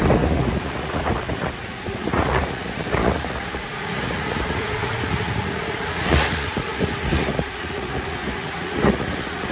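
Strong, gusty wind buffeting the microphone: a rough rumble broken by repeated sudden blasts, with a faint steady hum underneath.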